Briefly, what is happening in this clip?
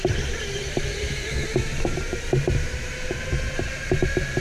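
Electric go-kart motor whining, its pitch climbing and dropping as the kart speeds up and slows for the corners.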